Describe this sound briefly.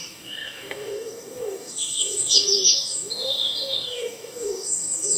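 Several songbirds singing in a woodland chorus, with quick trills and chirped phrases that overlap and come in waves.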